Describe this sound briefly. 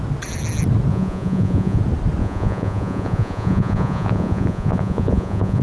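Wind rumbling on the microphone, with scattered small clicks and knocks from fishing line and tackle being handled.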